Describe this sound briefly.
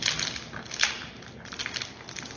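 Crinkling and rustling of a plush toy as a Labrador puppy tugs and chews on it, in short scattered bursts.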